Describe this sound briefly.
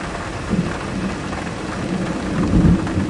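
Steady rain through a thunderstorm, with thunder rumbling.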